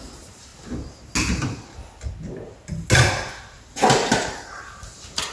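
Irregular clicks and light knocks of electrical wires and cable being handled at a wall-mounted electrical box, about half a dozen, the loudest about three seconds in.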